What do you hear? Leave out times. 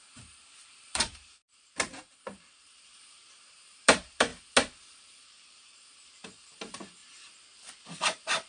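Wood being struck with a hand tool: sharp knocks at irregular intervals, some in quick runs of two or three.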